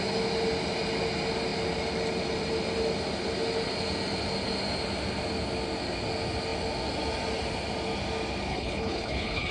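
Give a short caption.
Jet engines of a taxiing Airbus A320neo (CFM LEAP-1A turbofans) running at low thrust: a steady rumble with a whine on top.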